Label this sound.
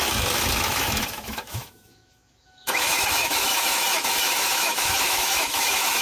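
car engine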